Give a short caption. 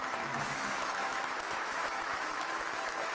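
Wedding guests applauding, a dense steady clapping that holds at an even level.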